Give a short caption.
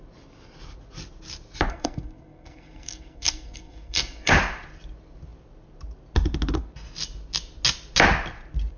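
Kitchen knife slicing a daikon radish into thick rounds on a cutting board.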